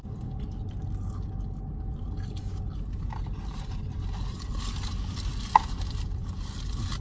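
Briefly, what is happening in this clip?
Cheeseburger paper wrapper crinkling and someone biting and chewing, over the low steady hum of a car cabin.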